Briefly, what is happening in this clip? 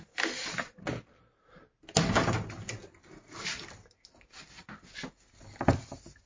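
Hands handling a built-in dishwasher's door and control panel: irregular scrapes, rustles and knocks.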